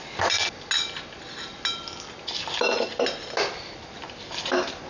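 Metal spoon stirring inside a stainless steel container, striking its sides in several sharp clinks that each ring briefly.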